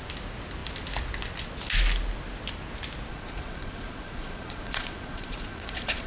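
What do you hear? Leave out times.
Plastic shrink wrap being cut and peeled off a deck of game cards. There are a couple of sharp clicks first.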